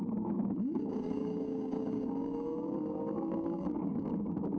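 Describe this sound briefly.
A vehicle's motor running continuously.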